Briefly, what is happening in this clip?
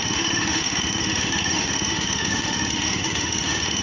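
Truck-mounted borewell drilling rig drilling with compressed air: the down-the-hole hammer pounds rapidly and the air blows rock dust out of the borehole, over the rig's engine running. The noise is loud and steady throughout.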